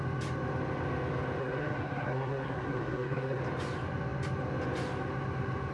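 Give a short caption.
Cab noise of a moving diesel freight locomotive: a steady engine drone with a few sharp clicks and rattles scattered through.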